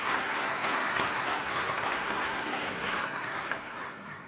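Audience applauding in a large hall, the clapping steady and then dying away near the end.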